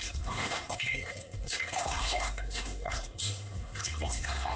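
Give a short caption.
Tamarind water pouring and dripping through a sieve into a metal pan as the soaked pulp is pressed by hand, with irregular splashes and trickles.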